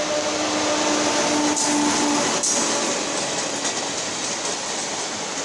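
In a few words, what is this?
train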